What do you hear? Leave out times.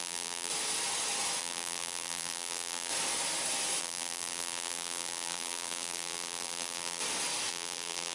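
Sawmill band saw ripping lengthwise through a thick timber beam: a steady, continuous sawing noise of the blade in the cut.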